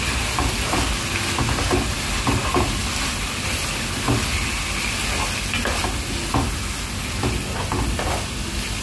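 Goat tripe and spices sizzling in oil in a granite-coated pot while a spatula stirs them during the bhuno (frying) stage. A steady frying hiss runs throughout, with scattered taps and scrapes of the spatula against the pot.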